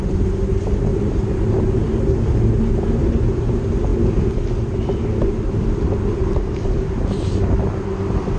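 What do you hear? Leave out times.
Steady low rumble of travel.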